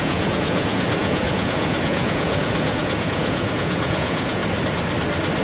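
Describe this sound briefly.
BQ198 automatic warp knotting machine running, a fast, steady mechanical clatter as it works along the warp, tying thread ends one after another.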